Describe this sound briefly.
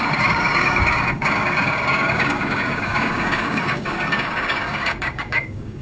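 Model railway train running on an exhibition layout, its small electric motor and gears whirring steadily.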